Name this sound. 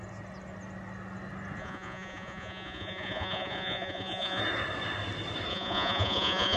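jet engine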